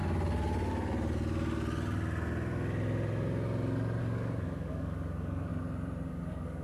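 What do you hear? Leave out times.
A motor vehicle's engine running close by with a low, steady hum.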